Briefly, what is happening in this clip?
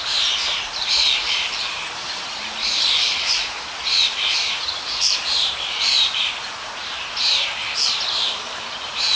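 A flock of rainbow lorikeets calling in a rapid run of short, harsh chatter over a steady background hiss.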